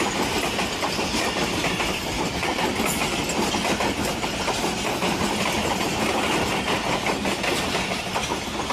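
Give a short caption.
Express passenger train passing through at speed behind a diesel locomotive.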